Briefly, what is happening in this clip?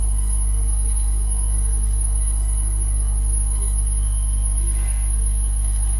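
Steady low electrical hum with a constant high-pitched whine above it, and a few faint ticks.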